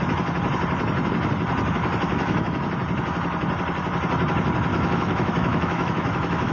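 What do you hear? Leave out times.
A motor boat's engine running steadily under way, a constant drone with a low steady tone, with a few brief clicks scattered through.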